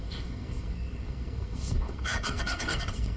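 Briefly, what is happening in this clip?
A pink thread-wrapped scraper scratching the coating off a Mega Linie scratch card, faint, in two quick spells of rapid strokes, each ending in a short scrape.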